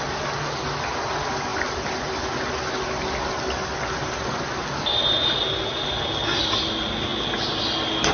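Mathri deep-frying in oil on a low flame: a steady sizzling hiss. A thin high whine joins about four and a half seconds in, and a wire-mesh skimmer clicks once against the pan near the end.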